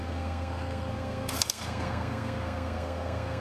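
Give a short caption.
A steady low hum with a few sharp clicks.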